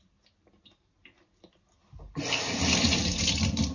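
Water running into a sink for about two seconds, starting about two seconds in and stopping abruptly, after a few faint clicks.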